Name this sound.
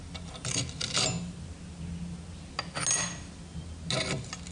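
rotary tool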